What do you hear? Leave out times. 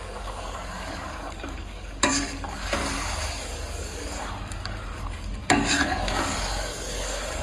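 A steel spoon stirring and turning chunks of raw meat coated in spice paste in an aluminium kadai, with three sharp clinks of the spoon against the pan.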